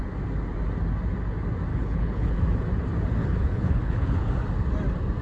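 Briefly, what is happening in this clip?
Steady road noise from inside a moving car: a low rumble of tyres and engine with a hiss over it.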